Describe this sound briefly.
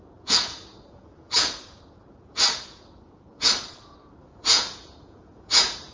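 Kapalabhati breathing.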